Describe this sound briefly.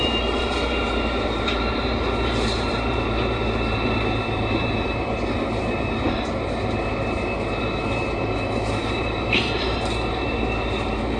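Interior running noise of a NefAZ 5299 city bus under way, its Cummins ISBe diesel engine and road rumble steady.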